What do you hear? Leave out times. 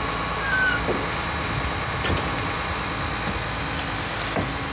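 1991 International asphalt patch truck running steadily, with a low pulsing hum, while its hydraulic hopper body lowers.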